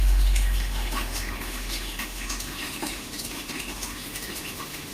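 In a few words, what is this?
handling noise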